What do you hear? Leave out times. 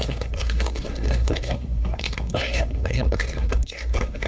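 Close-miked chewing of spicy tteokbokki: wet, sticky mouth sounds of chewy rice cakes and noodles with many small clicks.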